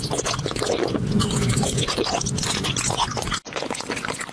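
Candy being crunched and chewed, a dense crackle of small clicks and squishes, with a short break about three seconds in.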